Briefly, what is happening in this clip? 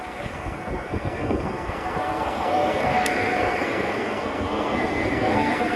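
A Dresden low-floor tram running past close by on street track, its rolling noise swelling as it passes, with a steady whine.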